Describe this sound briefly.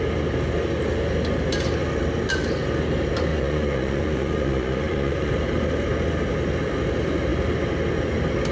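Steady low roar of a commercial gas wok burner, with scattered sharp clinks of metal against the steel wok.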